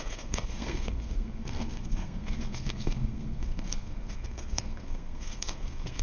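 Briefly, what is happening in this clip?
Magazine paper being torn into small scraps and handled, giving irregular soft tearing and crinkling.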